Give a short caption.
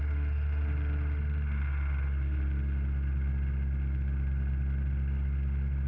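Scooter engine running steadily at cruising speed on the open road, heard from the riding scooter itself.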